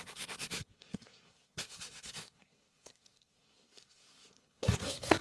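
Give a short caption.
Bristle shoe brush buffing polished black leather shoes: rapid back-and-forth scratchy strokes in several bursts, with short pauses between them.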